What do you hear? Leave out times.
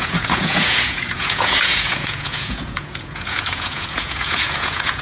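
Plastic bag crinkling and rustling as small plastic sprayer nozzles are taken out of it, with light clicks as the parts are set down on a concrete floor.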